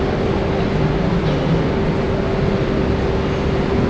neoscenes: Auckland Intl Airport main terminal